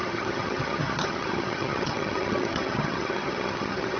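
Three sharp little clicks as fingers handle an opened Nokia 2 smartphone's battery and board, over a steady low hum.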